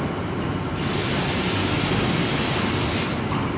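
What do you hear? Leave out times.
Steady machinery noise of a melamine board lamination factory floor.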